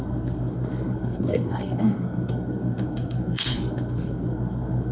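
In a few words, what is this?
chestnut shell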